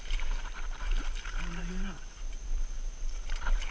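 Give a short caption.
Shallow river water sloshing and splashing as a musky is waded out and lowered into the water by hand for release, over a low rumble on the microphone.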